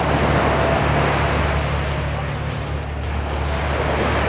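An engine running steadily with a low, even hum, over a continuous wash of outdoor noise.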